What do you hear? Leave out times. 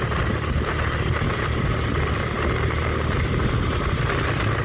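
Motorbike engine running at a steady cruising speed while being ridden, with a steady hum and wind and road noise.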